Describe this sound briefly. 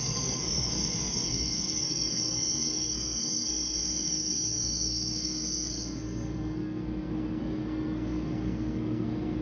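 Taiwan Railway EMU3000 electric train running through an underground station.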